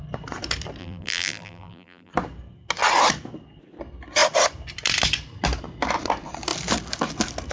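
Plastic shrink wrap being torn and peeled off a sealed trading-card box, in irregular crinkling, crackling bursts mixed with sharp clicks and taps of the cardboard box being handled.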